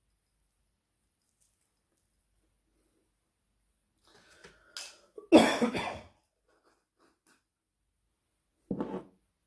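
After a few seconds of near silence, a man coughs briefly about halfway in, with a second, shorter throat sound a second before he starts speaking again.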